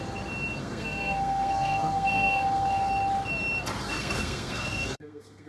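Street traffic with vehicle engines running and a high reversing alarm beeping about every half second. A lower steady tone is held for about two seconds midway, and the traffic sound cuts off suddenly near the end.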